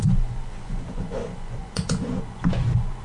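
Computer keyboard being typed on: scattered key clicks in a few short runs.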